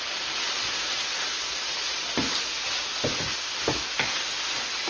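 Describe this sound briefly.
Chicken pieces sizzling steadily in a frying pan as they are stirred with a wooden spoon, with a few short knocks of the spoon against the pan.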